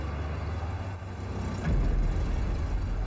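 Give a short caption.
Engine of a 1940s-style canvas-topped army truck running as it drives up a dirt track and pulls to a stop.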